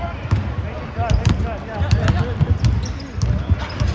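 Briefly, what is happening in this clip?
Basketball bouncing on a hardwood gym floor, repeated thuds at an uneven pace, mixed with sneaker squeaks and indistinct calls from players.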